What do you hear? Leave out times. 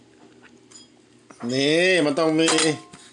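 Light clinks of a plate and utensils.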